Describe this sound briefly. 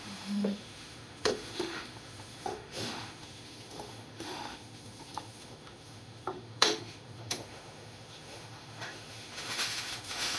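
Wooden spatula and fork tossing and mixing spaghetti in a non-stick wok, with irregular scrapes and knocks against the pan over a faint steady sizzle.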